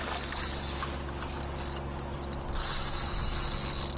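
Fishing reel mechanism running as a hooked barbel is played in on rod and reel, busier and louder for about a second near the end. A steady low hum runs underneath.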